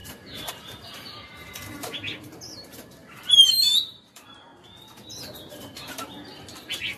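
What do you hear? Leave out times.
Caged oriental magpie-robin flapping and hopping about its cage: repeated wing flaps and short knocks against the perches and bars, with soft chirps.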